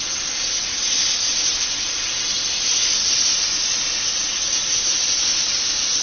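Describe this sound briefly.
Everlast Power Plasma 50S plasma torch on a CNC table cutting 22-gauge sheet steel: a steady high hiss of the cutting arc.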